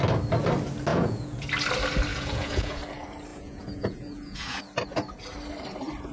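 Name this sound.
water pouring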